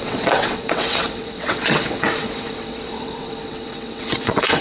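Handling of a graphics-card box's packaging: scattered light rustles and clicks of cardboard, paper and plastic as a paper card is lifted out, with a sharp tap about two seconds in and a cluster of crinkles near the end, the loudest. A faint steady hum runs underneath.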